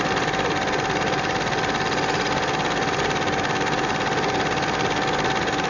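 A steady machine-like hum with one constant tone and a fine, even, rapid pulsing, unchanging throughout.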